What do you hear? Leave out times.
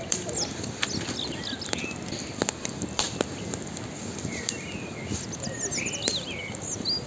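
Fire burning in a barbecue, crackling with sharp pops at irregular intervals, while birds chirp in the background.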